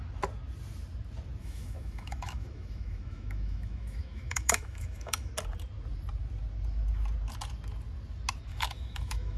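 Irregular light clicks and taps of small hard objects, the sharpest about four and a half seconds in, over a low steady hum.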